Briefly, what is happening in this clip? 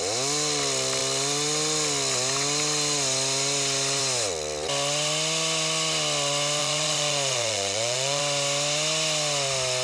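Gas chainsaw running at full throttle, cutting through a fallen tree trunk; its pitch sags and recovers again and again as the chain bites into the wood.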